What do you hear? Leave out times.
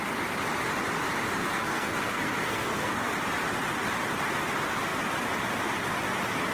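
Mountain river rushing over boulders and small rapids: a steady, even roar of water with no change throughout.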